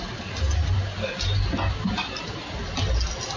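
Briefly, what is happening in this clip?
A paper trading-card pack being handled on a mat: faint scattered clicks and rustles of the wrapper.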